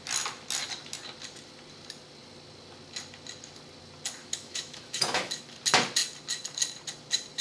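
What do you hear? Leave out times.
Metal hand tools clinking and knocking on a Chrysler 727 automatic transmission's tail housing and the bench as a socket wrench works the bolts.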